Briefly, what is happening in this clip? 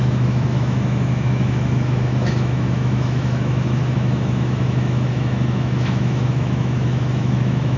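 Electric hair clipper running with a steady low buzz while cutting hair, with a few faint ticks.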